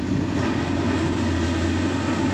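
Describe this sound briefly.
Heavy diesel engines of a Demag H95 hydraulic excavator and a FAUN K85.5 dump truck running steadily, the excavator working as it swings and digs at the rock face.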